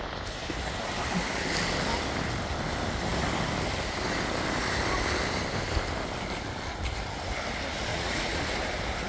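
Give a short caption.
Steady rushing noise of wind on the microphone and sea waves.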